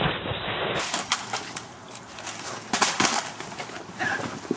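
Scuffling of two people wrestling on a concrete floor, with scattered knocks and thumps and rustling clothes.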